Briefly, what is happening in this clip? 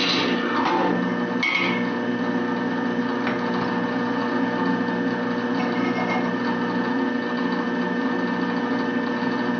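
Drill press running with a steady motor hum while a twist drill bites into a steel workpiece in two rougher cutting spells, a few sharp metal clinks among them.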